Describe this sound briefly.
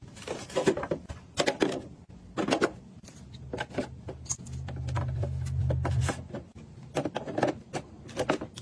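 Plastic bins and clear acrylic drawers being handled and set in place: many quick, irregular clicks, taps and knocks.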